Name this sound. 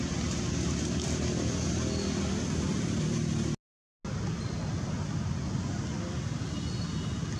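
background noise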